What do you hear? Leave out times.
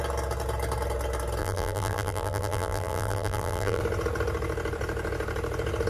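Yamaha 30D three-cylinder two-stroke outboard started by hand.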